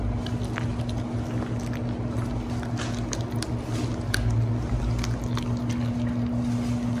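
A dog chewing a dried meat treat: irregular wet clicks and crunches of teeth and jaws. A steady low hum runs underneath.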